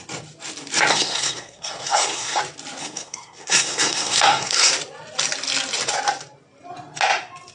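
Kitchen knife peeling the dry, papery skin off red onions on a wooden chopping board: a series of rustling, scraping strokes, each about a second long, with a few sharp knife taps on the board, the loudest about four and a half and seven seconds in.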